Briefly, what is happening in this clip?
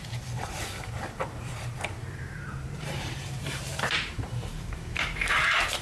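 Light clicks and taps of a small cardboard box being handled.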